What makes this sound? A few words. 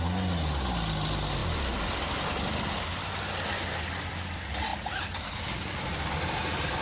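truck engine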